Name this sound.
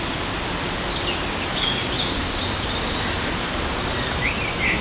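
bird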